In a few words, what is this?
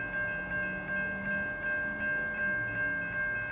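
crossing bell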